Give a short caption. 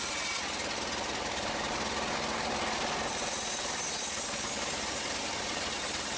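Sawmill saw running loud and steady while it cuts lengthwise through a dry kruing log fed along its table. The hiss of the cut brightens and eases from time to time.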